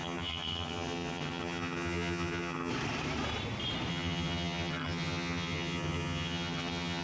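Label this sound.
traffic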